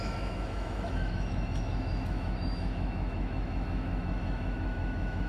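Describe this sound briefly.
M62 diesel locomotive's two-stroke V12 engine working hard as it starts a loaded coal train.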